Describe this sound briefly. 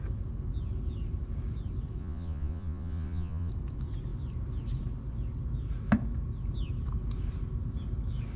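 Bluegill being gutted by hand: scattered light clicks and knocks of handling.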